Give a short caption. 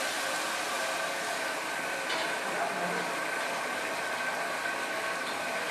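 Chicken sizzling in a steel wok over a gas burner while a metal ladle stirs it, clinking and scraping against the wok.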